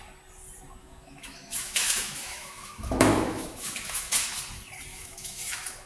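Felt-tip whiteboard marker scraping across a whiteboard in several strokes as lines are ruled on the board. A louder thump comes about three seconds in.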